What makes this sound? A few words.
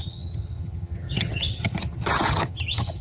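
birds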